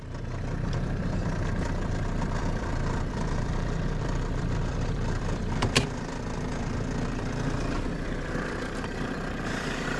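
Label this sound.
outboard motor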